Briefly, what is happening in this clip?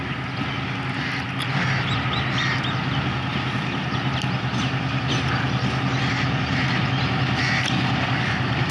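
Diesel locomotive engine running as it hauls a departing passenger train toward the listener, growing steadily louder.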